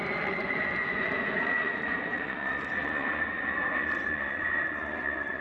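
Boeing B-52 Stratofortress bomber's eight turbofan engines running loud as it passes and flies away. Over the engine roar, a high whine falls slowly in pitch.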